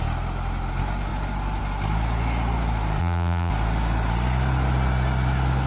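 Mahindra four-wheel-drive tractor's diesel engine running under load while it pulls a rotavator through flooded paddy mud. Its note grows heavier and a little louder about two seconds in, and again about four seconds in.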